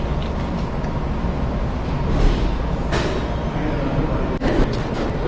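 Steady outdoor background noise with a low rumble, like street traffic, broken by a brief sudden drop about four and a half seconds in.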